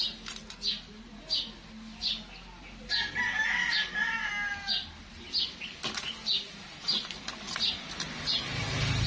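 Birds calling: a short high chirp repeated about every two-thirds of a second, and a longer pitched call of about two seconds partway through. A sharp click comes about six seconds in, and a low rumble swells near the end.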